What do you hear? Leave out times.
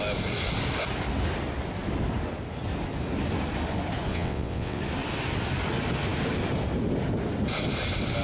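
A freight train of autorack cars rolling slowly past, its steel wheels rumbling on the rails.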